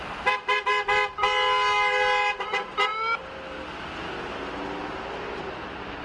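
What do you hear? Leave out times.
Car horn honking from a passing vehicle: a short beep.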